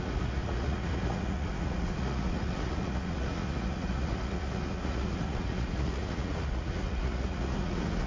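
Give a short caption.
BMW S1000RR's inline-four engine running at a steady cruise, with heavy wind rush on the rider's microphone.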